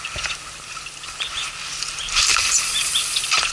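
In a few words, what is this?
outdoor ambience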